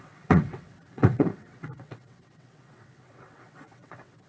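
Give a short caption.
Handling of a gold metal briefcase-style card box.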